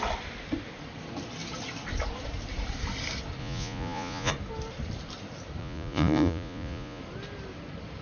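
Kitchen cooking sounds: liquid being poured and handled around pots, with a brief loud clatter about six seconds in.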